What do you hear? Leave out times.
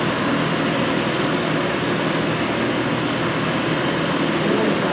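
A steady mechanical hum with a hiss over it.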